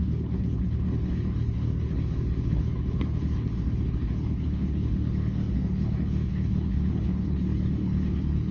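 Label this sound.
motorcycle engine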